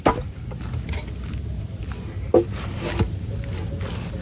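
Two sharp knocks about two seconds apart, each with a brief ring, and a fainter knock after them, as camp gear and food are handled while getting out something to eat.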